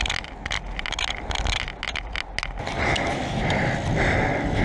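Bicycle climbing a steep, rough road, heard from the handlebar: irregular crackling and scraping clicks for about three seconds, then a steadier rolling noise with a faint high whine.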